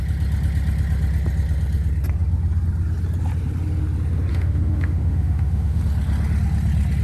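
1984 Volkswagen Transporter's 78 PS 1.9-litre water-cooled flat-four petrol engine idling steadily, with a few light clicks over it.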